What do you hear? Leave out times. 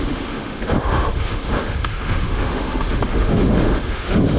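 Wind buffeting the microphone of a mountain bike descending a rough downhill trail, a constant rumble and rush with a few sharp knocks as the bike hits bumps.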